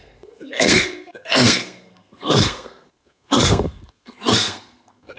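A young man sneezing over and over, about seven separate sneezes roughly a second apart, each a short sharp burst that quickly fades.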